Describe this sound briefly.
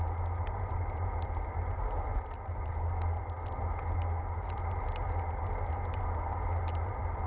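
Steady wind rumble and road noise of a bicycle ridden on a wet road, heard through a handlebar-mounted GoPro Hero 4, with scattered light ticks.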